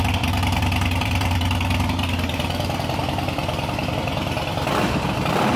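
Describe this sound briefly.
Harley-Davidson Twin Cam 96 V-twin of a 2009 Softail Heritage Classic with Python pipes, idling steadily.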